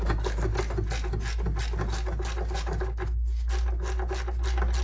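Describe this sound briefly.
Clicks, knocks and scrapes of a socket wrench working the rear shock absorber's mounting bolts loose.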